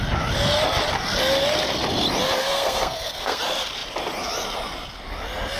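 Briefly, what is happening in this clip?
Brushless electric RC truck driven hard on loose dirt, its motor whining up and down in short bursts with the throttle, over a steady rushing noise of tyres and dirt.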